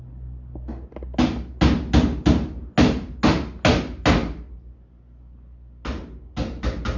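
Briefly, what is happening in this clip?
Repeated hammer blows on the steel body of an NZXT H510i computer case, knocking out a dent.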